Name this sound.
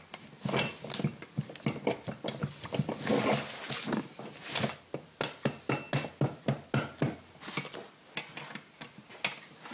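gearbox parts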